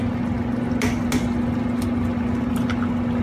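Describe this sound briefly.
Eggs being cracked against the rim of a skillet.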